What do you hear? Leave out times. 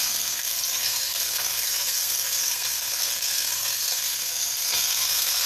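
Beef short ribs sizzling as they sear in hot olive oil in a Dutch oven.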